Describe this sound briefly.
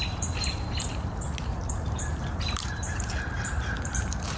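Wild birds calling in woodland: short chirps and squawks with a few held whistled notes, over a steady low rumble.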